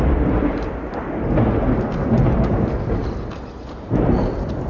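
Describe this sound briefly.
Thunderstorm.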